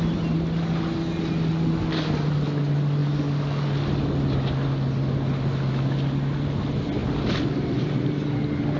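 Outboard boat engine running at a steady low drone, its pitch dipping slightly a couple of seconds in and coming back up near the end, over the wash of water.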